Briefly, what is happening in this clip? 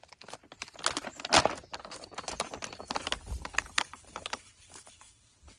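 Plastic bags of granulated plant food and bone meal crinkling and rustling as they are handled and shaken out over a tub of potting soil, with irregular crackles and a couple of louder rustles.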